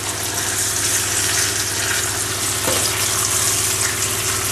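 Veal escalopes sizzling steadily as they fry in butter in a stainless steel pan, with a faint click of the fork about three seconds in as the pieces are turned over.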